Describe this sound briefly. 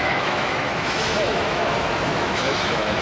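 Ice hockey game heard from the stands: spectators' voices and shouts over a steady arena din, with sharp cracks of sticks and pucks striking each other and the boards.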